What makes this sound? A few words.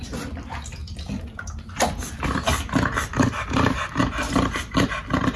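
dog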